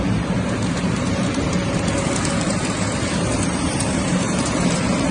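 Steady factory machinery noise: a continuous rushing hum with faint steady tones underneath, even in level throughout.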